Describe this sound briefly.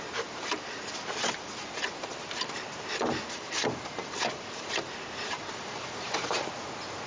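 Scattered light clicks and taps at an irregular pace.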